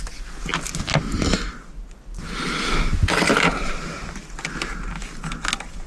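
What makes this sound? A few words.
plastic packaging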